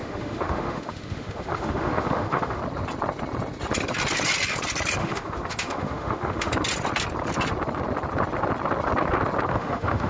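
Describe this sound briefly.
Steady, loud engine drone of machinery.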